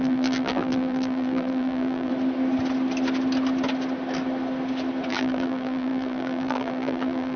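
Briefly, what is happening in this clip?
Small clicks and taps of a screwdriver and bolts against aluminum sheet as a brace is fastened to a firewall, irregular and scattered, over a steady low hum.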